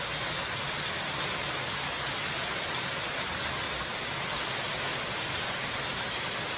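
Heavy rain falling steadily on corrugated metal roofs: an even hiss with a low rumble underneath.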